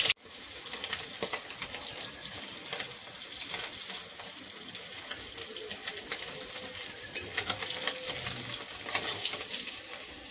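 Koi fish (climbing perch) frying in shallow oil in a steel wok: a steady crackling sizzle, with a few sharp clicks along the way.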